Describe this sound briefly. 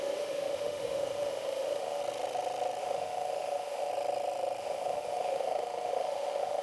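Parkside 20V cordless jigsaw running steadily in jigsaw mode, pendulum action off, its wood-cutting blade sawing a curve through laminate flooring.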